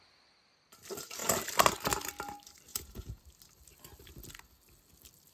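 Boiled potatoes tipped from a steel pot into a steel bowl of water, splashing and knocking against the metal. The splashing starts about half a second in, is loudest over the next two seconds, then tails off into a few smaller splashes and knocks.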